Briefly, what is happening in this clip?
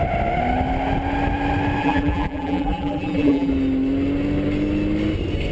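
BMW M3 engine held at high, fairly steady revs, heard from inside the cabin, with the tyres squealing through two long drifts.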